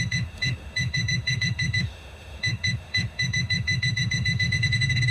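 Handheld pinpointer metal detector beeping as it picks up a 2-euro coin brought toward its side, each beep with a low buzz under it. The beeps come faster and merge into a steady tone near the end, the signal of a strong, close target.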